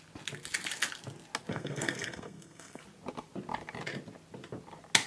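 Hands working a hard plastic LOL Surprise Under Wraps toy capsule: scattered clicks and rustling as its parts are turned and pressed, busiest in the first half, with one sharp click near the end.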